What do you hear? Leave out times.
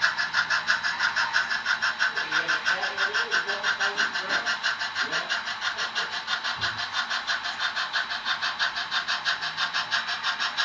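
HO-scale model geared steam locomotive running along the track, a fast, even beat of chuffing and mechanical clatter that continues steadily throughout.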